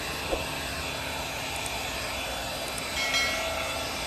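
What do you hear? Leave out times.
Alloyman 20V cordless mini leaf blower running steadily: a continuous rush of air with a faint motor whine.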